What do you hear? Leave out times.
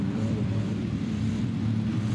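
Autocross race car engines running hard on a dirt track, the pitch rising and falling as the cars accelerate and shift.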